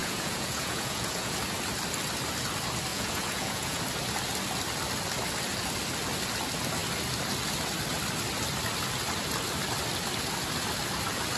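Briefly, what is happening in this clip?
Steady, even splashing of hot-spring water pouring from a rock spout into an open-air rock bath.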